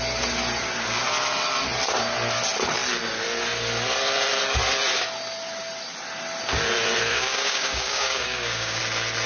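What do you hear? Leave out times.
Shark upright vacuum cleaner running on carpet.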